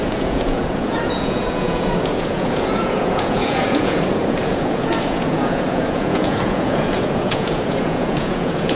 St. Peter's Basilica, Vatican. Looking to Saint Peters tomb.
St. Peter's Basilica, Vatican City. Staring at Saint Peter's tomb.